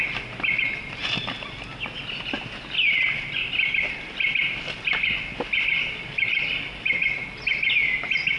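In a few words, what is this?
animal call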